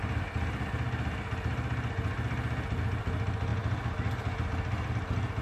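Quad bike engine idling steadily, with no revving.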